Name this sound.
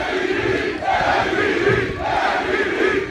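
crowd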